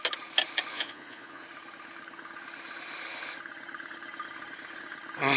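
Suzuki outboard motor idling steadily, with a few sharp clicks in the first second. Near the end there is a short, loud hummed 'mm' from a voice.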